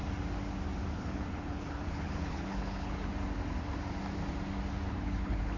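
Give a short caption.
Steady low rumble of vehicle engines and road traffic, with a constant low hum underneath and no clear events.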